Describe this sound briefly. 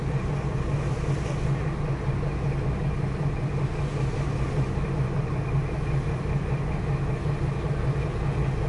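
Marine diesel engines running steadily, a constant low drone with a fixed pitch, over the rush of churned wake water.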